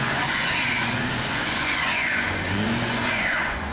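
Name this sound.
car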